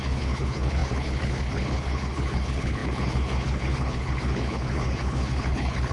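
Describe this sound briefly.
Diesel engine of a Mahindra Arjun Novo 655 DI 4WD tractor running steadily with an even, deep throb while the tractor is bogged in wet mud with its trolley.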